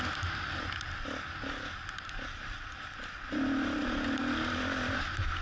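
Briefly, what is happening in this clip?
Enduro motorcycle engine heard from the rider's helmet, its note rising and falling as the throttle opens and shuts along a bumpy forest trail. Knocks and clatter from the bike going over the rough ground run underneath.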